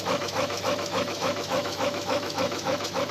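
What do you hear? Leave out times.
Thread rolling machine and its vibratory bowl feeder running continuously: a fast, even clatter of strokes with a steady hum and hiss underneath.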